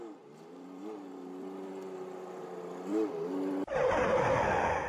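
Pickup truck engine running at low speed as it rolls slowly up, its pitch rising briefly a few times. About four seconds in, it cuts suddenly to a loud rushing noise, with a sharp bang near the end.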